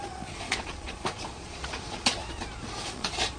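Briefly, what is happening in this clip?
A couple of faint, high, thin mews from Siamese kittens, with soft scattered taps and rustles.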